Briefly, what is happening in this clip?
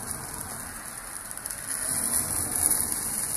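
Andouillette sausages sizzling on an indoor grill: a steady hiss of fat frying in the drip tray, with scattered spits and pops.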